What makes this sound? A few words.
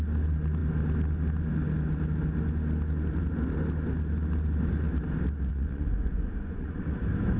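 aircraft engine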